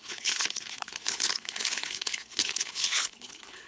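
Paper wax-pack wrapper of a 1988 Fleer baseball card pack crinkling and tearing as it is peeled open by hand, in a string of short rustles that die down near the end.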